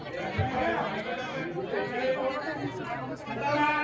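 Several people talking at once, their voices overlapping into a steady chatter with no single clear speaker.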